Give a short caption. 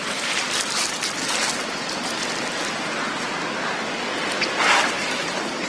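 Steady rushing hiss, like wind on the microphone.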